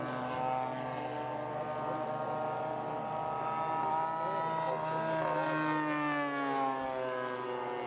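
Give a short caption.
Radio-controlled model airplane engine running at flying speed as the plane passes low and climbs away.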